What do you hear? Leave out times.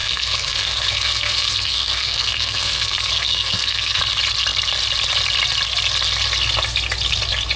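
Beef short ribs searing in hot oil in a stainless steel pot.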